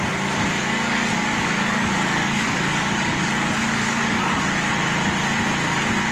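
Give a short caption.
Concrete mixer's small petrol engine running steadily at one constant speed.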